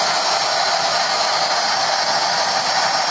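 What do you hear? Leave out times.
Good Baby mini stick vacuum cleaner running steadily on carpet: a strong, even rushing hiss with a high steady whine from its motor.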